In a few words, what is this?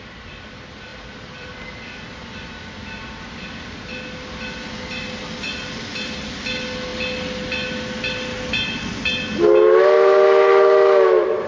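steam locomotive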